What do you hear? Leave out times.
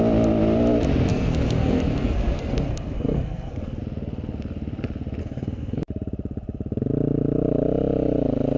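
KTM off-road motorcycle engine revving up and down as it is ridden through mud, its pitch rising and falling with the throttle.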